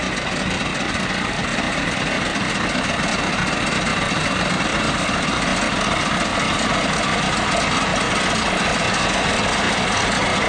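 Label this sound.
diesel locomotive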